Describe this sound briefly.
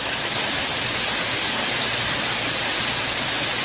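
Fountain water jets shooting up and splashing back down into a shallow pool: a steady, even rush of falling water.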